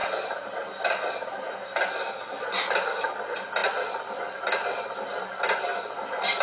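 1896 T. Melvin town gas engine running, with sharp clattering beats roughly once a second, not quite evenly spaced, over a steady mechanical clatter.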